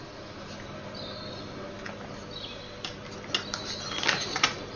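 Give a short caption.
Silicone spatula stirring flour into cake batter in a glass bowl, with soft scraping.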